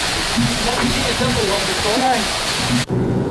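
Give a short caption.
Steady rush of running water at a watermill, with faint voices.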